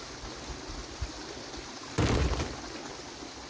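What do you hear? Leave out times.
A handful of sharp knocks, about five spread out.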